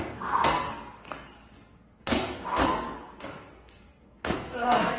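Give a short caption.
Kettlebell snatch jumps on a concrete garage floor.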